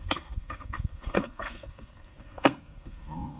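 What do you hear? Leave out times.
Dogs fighting a jungle cat.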